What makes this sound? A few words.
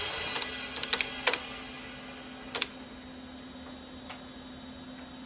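computer keyboard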